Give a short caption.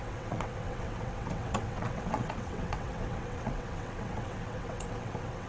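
Light clicks and taps of wires being pushed and fastened into a plastic call point's screw terminals.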